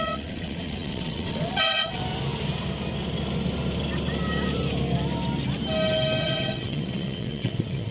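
Miniature park railway train running past, its wheels rumbling on the rails, louder in the middle as the cars pass close by. The locomotive's horn gives three short toots: one at the start, a very brief one about one and a half seconds in and a longer one about five and a half seconds in.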